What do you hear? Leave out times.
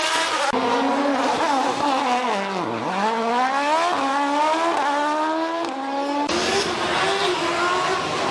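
Rally car engines revving hard on a loose gravel stage, the pitch climbing and dropping again and again with each gear change and lift-off. The sound breaks suddenly a few times where one car's pass is cut to the next.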